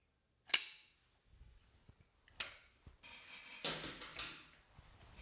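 Hands working a plastic syringe and a tube of Liquid Nails construction adhesive: one sharp snap about half a second in, then a run of plastic scrapes and clicks as the syringe comes off the tube and its plunger is worked back in.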